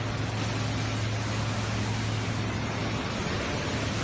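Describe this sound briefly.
PE film recycling and washing line running: a loud, steady machine noise with a low, constant motor hum.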